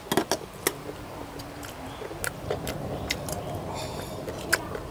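Eating at a table of fried chicken tails: an irregular run of sharp clicks and taps, about a dozen over a few seconds.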